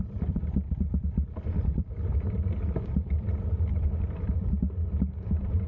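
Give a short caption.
Wind rumbling and buffeting the microphone of a camera mounted on a moving bicycle, a steady low rumble with rough flutter and crackle.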